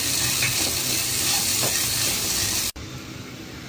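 Spiced vegetable sandwich filling sizzling steadily as it fries in a pan. The sizzle cuts off suddenly near the end.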